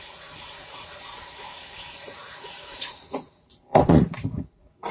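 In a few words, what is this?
heat gun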